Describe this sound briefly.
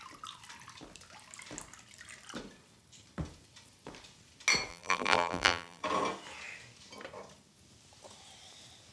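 Wine poured from a glass bottle into a wine glass, with knocks and clinks of glass.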